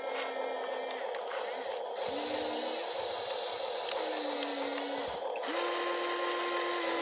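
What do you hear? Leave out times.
Electric motors and gears of a Huina 1593 RC excavator whirring as it moves its arm and bucket through the soil, in several runs that rise in pitch, hold and drop, over a steady hum.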